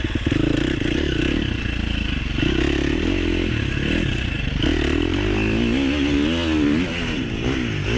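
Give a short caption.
Husqvarna FC350 dirt bike's single-cylinder four-stroke engine revving up and down at low trail speed.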